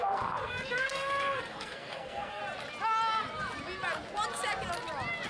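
People shouting and cheering, with several long drawn-out yells.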